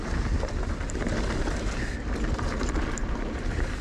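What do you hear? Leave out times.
Trek Slash 8 full-suspension mountain bike descending a dry dirt trail at speed: a steady rumble of knobby tyres over dirt and small stones, with scattered clicks and rattles from the bike over the bumps.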